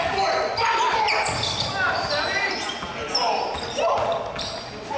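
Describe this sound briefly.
Basketball game in a large gym: the ball bouncing on the hardwood floor, with players and spectators calling out, all echoing in the hall.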